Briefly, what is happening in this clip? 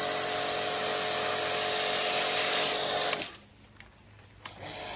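Pressure washer running steadily with a foam lance spraying snow foam onto a car: a constant motor hum under the hiss of the spray.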